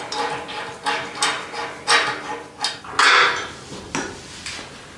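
Metal clicks and clanks of a wrench as a claw foot is bolted onto a cast iron clawfoot bathtub, in irregular strokes about two a second, with one louder clank a little past the middle.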